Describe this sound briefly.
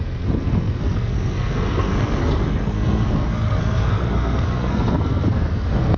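Wind buffeting the microphone of a moving 2018 BMW R1200 GS, with the bike's boxer-twin engine note underneath.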